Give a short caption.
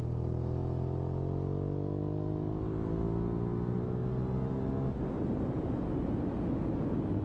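A Suzuki SV650S's V-twin engine through an Akrapovic full exhaust system, heard onboard while riding. It revs up through the gears and rolls off for corners.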